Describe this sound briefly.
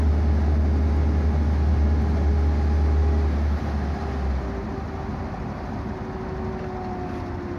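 Coach engine and tyre noise heard from inside the passenger cabin while driving.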